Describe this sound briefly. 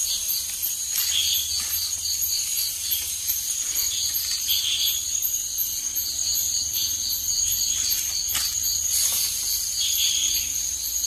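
Crickets chirping in a steady high chorus of rapid pulsing trills over a continuous high whine.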